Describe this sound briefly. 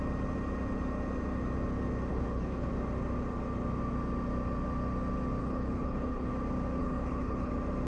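ATV engine running at a steady cruising speed while riding along the road, a constant drone with a steady high whine over it.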